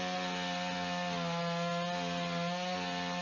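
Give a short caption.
Chainsaw running at full throttle and cutting through a tree limb, a loud steady high-pitched drone that barely wavers.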